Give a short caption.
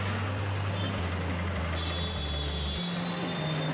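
Street traffic.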